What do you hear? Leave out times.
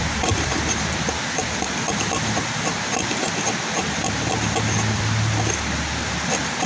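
Wood cracking and snapping in irregular sharp clicks, some much louder than others, over a steady low background.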